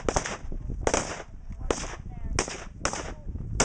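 Rapid, irregular rifle fire from several shooters on a firing line, about ten sharp shots in four seconds with the loudest about a second in, mixed with the booms of reactive explosive targets going off downrange.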